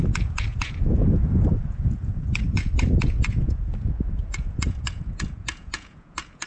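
Footsteps crunching on frozen snow: a quick, even series of sharp crunches about four to five a second, pausing briefly about half a second in. A low rumble of wind on the microphone sits under the steps for the first two thirds and then dies away.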